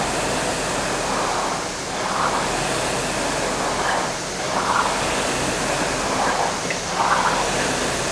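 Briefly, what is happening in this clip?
Concept2 air rower's flywheel fan whooshing steadily under hard rowing.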